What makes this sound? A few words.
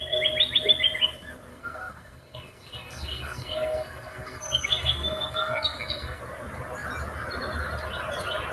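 bird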